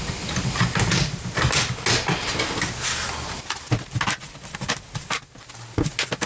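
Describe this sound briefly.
The plastic bottom housing of an HP 15-bw053od laptop is pressed back onto the chassis. Handling and rubbing of plastic comes first.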